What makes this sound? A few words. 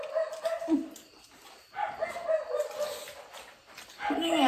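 dog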